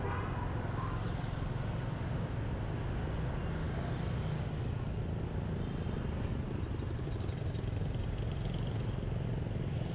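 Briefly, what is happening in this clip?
Steady low rumble of a moving motorbike ridden through town traffic: its engine and road noise, with other scooters passing close by.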